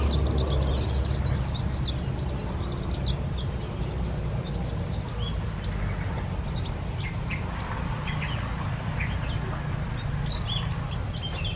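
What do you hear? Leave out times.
Newly hatched chicks peeping.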